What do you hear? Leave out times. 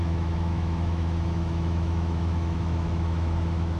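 Single-engine light aircraft's piston engine and propeller droning steadily in flight, heard inside the cabin.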